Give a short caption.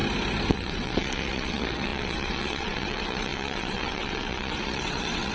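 Diesel engines of a Hyundai 140 excavator and a Sonalika 750 tractor running steadily as the excavator tips a bucket of earth into the trolley and the tractor pulls the loaded trolley away.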